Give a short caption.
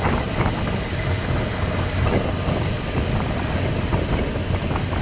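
An engine running steadily.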